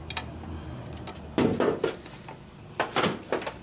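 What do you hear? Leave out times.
Metal clinking and tapping as a 2005 Chevy Silverado drive shaft's U-joint is worked by hand at the rear differential yoke: scattered small knocks.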